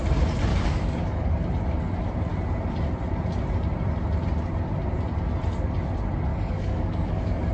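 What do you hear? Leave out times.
Scania K94UB city bus under way, heard from the rear of the saloon: its rear-mounted 9-litre Scania DC9 turbo diesel running steadily under road noise.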